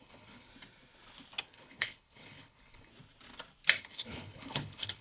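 Plastic wiring-loom clips and electrical connectors being unclipped and handled: a few sharp clicks, the loudest near four seconds in, with soft rustling of the wiring between them.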